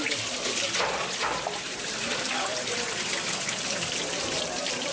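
Water from a sink tap running and splashing over a large fish as it is rinsed by hand in a steel sink.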